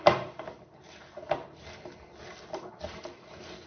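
Raw minced meat mixed with egg, onion and spices being kneaded and squeezed by hand in a bowl: about four wet squelches roughly a second apart, the first the loudest.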